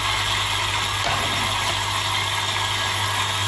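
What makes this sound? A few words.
water pump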